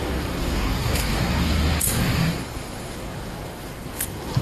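Small metal pump parts clinking as the plunger seal housing of a Falch 500 bar pump is reassembled by hand: one sharp, briefly ringing clink about two seconds in, with a few lighter ticks before and after it.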